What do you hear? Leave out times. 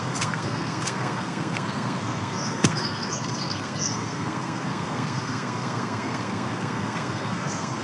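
Outdoor ambience.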